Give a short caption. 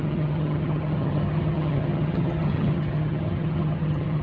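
Scania K310UB city bus's rear-mounted diesel engine heard from inside the cabin.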